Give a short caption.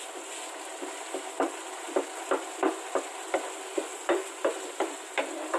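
Wooden spatula stirring a thick tomato sauce in a nonstick frying pan, knocking and scraping against the pan in irregular strokes, over a steady sizzle of the simmering sauce.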